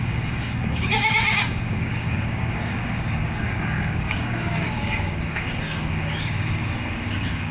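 A goat bleating once, a short quavering call about a second in, over a steady low background hum.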